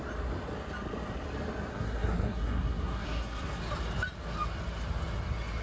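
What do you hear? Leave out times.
Tractor engine running steadily at about 1650 rpm while pulling a no-till seed drill across rough ground.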